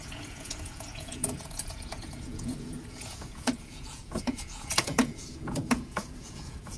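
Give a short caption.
Air and water spurting from the main heat exchanger's bleed point of a boiler, running down a hose into a bucket of water as the system is bled of air after refilling. A few quiet clicks.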